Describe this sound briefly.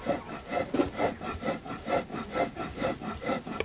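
Stone-on-stone grinding on an Andean batán.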